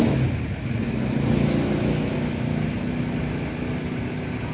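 A low, steady engine hum, as of a motor running at an even pace somewhere near.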